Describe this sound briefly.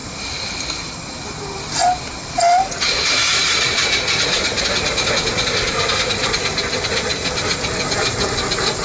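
Live-steam model of the narrow-gauge locomotive Yeo.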